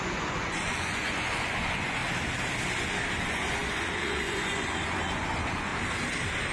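Heavy, fast-moving highway traffic: a continuous wash of tyre and engine noise from many vehicles passing.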